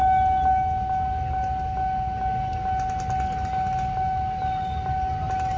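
Locomotive horn held in one long, steady single-pitched blast, fading slightly, over a low rumble. It sounds from the CC203 diesel locomotive approaching railfans standing on the tracks.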